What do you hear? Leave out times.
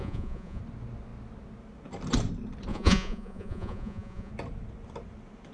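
Cowboy Outlaw hand-operated leather stitching machine driving its needle through thick holster leather.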